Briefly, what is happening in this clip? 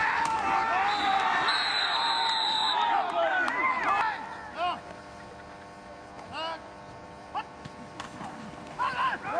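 Shouting and cheering voices of players and spectators, coming in bursts, with scattered short claps or thuds.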